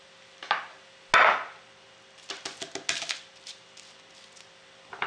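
A spoon knocking and clicking as sushi rice is scooped and spread onto a nori sheet on a bamboo rolling mat. One sharp knock about a second in is the loudest, followed by a quick run of small clicks about a second later.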